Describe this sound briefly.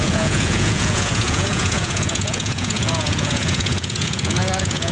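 A man speaking.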